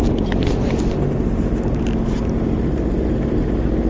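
Sea-Doo GTX 170 jet ski's Rotax three-cylinder engine running at low idle speed, a steady even hum. It swells briefly and then cuts off near the end.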